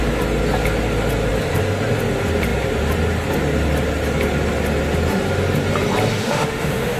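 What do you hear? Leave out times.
Thick sauce sizzling in a nonstick wok while a wooden spatula stirs and scrapes chicken and potatoes.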